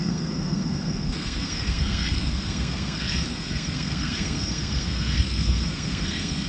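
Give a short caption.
Crickets singing.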